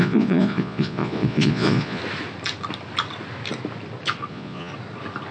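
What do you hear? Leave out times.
Close-miked eating and drinking sounds: chewing, swallowing and sips of water, with sharp clicks and small clinks of steel tumblers and plates.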